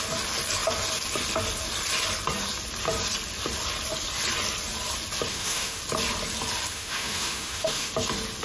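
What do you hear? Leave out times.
Chopped vegetables with tomato paste sizzling in hot oil in an enamelled cast-iron Dutch oven while a wooden spoon stirs them, with frequent short scrapes and taps of the spoon against the pot.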